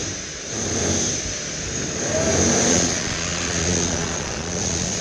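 Road traffic: vehicle engines passing by, the rumble swelling and fading several times over a steady high hiss.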